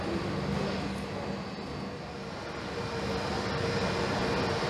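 Airbus airliner's twin jet engines running at taxi power as it rolls in toward the gate, a steady roar with a faint whine that grows a little louder in the second half.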